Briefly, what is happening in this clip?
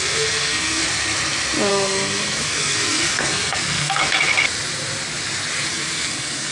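Oil sizzling in a metal kadhai as chopped tomatoes, prawns and spice powders are stirred together with a spatula.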